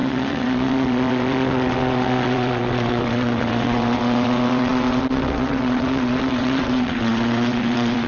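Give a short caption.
BMW E36 saloon doing burnout donuts: engine held at high revs with the rear tyres spinning and squealing, its pitch dipping and climbing back several times as the throttle is worked.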